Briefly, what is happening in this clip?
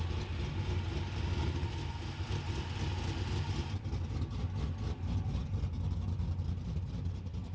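A Chevy single-cab pickup's V8 with a stage 3 cam, cold-started after sitting for weeks: the starter cranks briefly.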